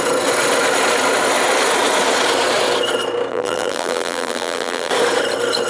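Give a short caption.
Drill press spinning a hole saw through plywood.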